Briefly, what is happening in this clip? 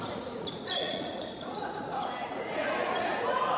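Basketball game in a large gym: a ball bouncing on the hardwood court, sneakers squeaking in short rising chirps now and then, and voices of players and spectators echoing in the hall.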